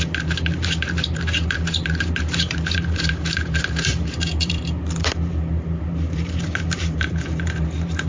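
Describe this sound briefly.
Precision screwdriver turning small screws on a Mac Pro logic board: a run of light metallic clicks and scrapes.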